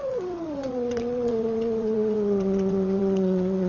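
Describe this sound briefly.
Cat caterwauling: drawn-out threat yowls in a standoff between two stray cats.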